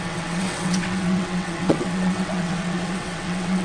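Solder fume extractor fan running steadily at fan speed 3: a steady airy rush over a low hum, with a small tick about two seconds in.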